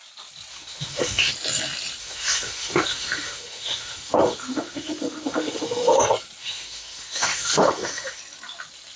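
Food sizzling in a frying pan with a steady hiss, broken by several sharp knocks and clinks as spice jars and a plastic spoon are handled and set down on the counter.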